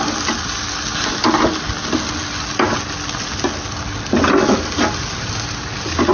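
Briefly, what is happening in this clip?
Chicken wings sizzling on a gas grill over open flame, with metal tongs clicking and scraping on the grate as the wings are picked up and set down again.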